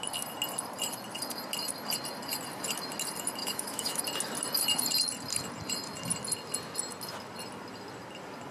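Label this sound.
dog tags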